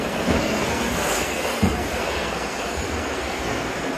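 Electric 1/8-scale off-road RC buggies running on an indoor track, a steady hiss of motors and tyres carrying through a large hall, with a couple of brief thumps.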